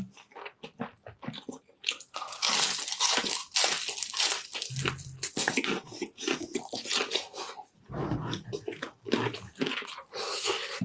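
Crispy fried chicharon bulaklak (deep-fried pork mesentery) being crunched and chewed close to the microphone: a rapid run of sharp crunches, densest about two and a half seconds in and again near the end.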